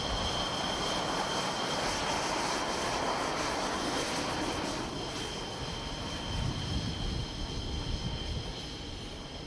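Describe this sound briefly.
Jet engines of J-20 stealth fighters taxiing.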